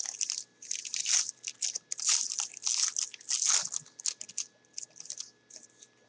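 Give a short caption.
Foil wrapper of a 2011 Panini Gridiron Gear football card pack being torn open and crinkled by hand.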